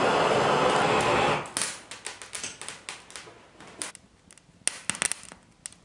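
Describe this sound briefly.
Sticks of kindling knocking together as they are laid into a Kalamazoo wood cook stove's firebox.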